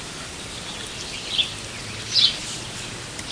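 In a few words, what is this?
bird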